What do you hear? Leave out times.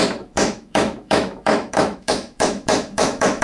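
Hammer tapping glued wooden wedges into a stool's through-wedged mortise and tenon joints: two long runs of quick strikes, each getting faster, with a couple more taps after.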